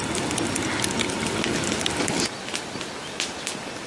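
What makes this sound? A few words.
campfire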